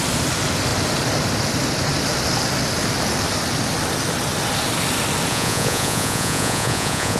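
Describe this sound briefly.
Rockfish fillets frying in hot oil in a cast iron skillet: a steady, high sizzling hiss, with a few light clicks as the fillets are turned with tongs.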